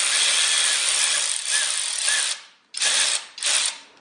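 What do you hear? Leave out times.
Cordless power driver spinning bolts out of an engine.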